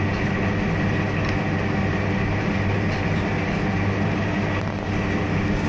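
Steady machine hum, most likely the ice cream machine's motor and refrigeration running: a low drone with a faint, steady high whine.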